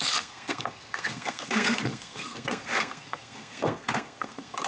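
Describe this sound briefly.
Cordless impact driver running in short, stop-start bursts with a ratcheting, rapid clicking as it drives 1-inch pocket-hole screws into OSB, with handling clicks between the bursts.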